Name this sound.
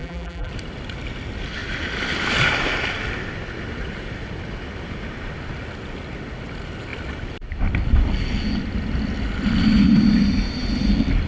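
fishing reel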